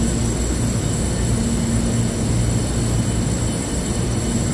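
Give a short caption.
Taiwan Railway EMU3000 electric multiple unit at the platform, giving a steady low electrical hum.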